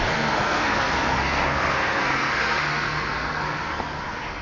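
Passing road traffic: a vehicle's tyre noise and low engine hum swell, then fade toward the end.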